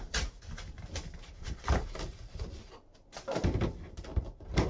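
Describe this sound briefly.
Packaging being opened by hand: a box cutter cutting and tearing the wrap of a sealed trading-card box, with rustling and sharp knocks of cardboard boxes being handled and set down on a table.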